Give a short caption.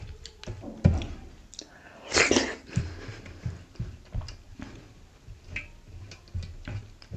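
Close-up eating of dhido (stiff grain dough) with sisnu (stinging-nettle soup) by hand: wet chewing with many small clicks.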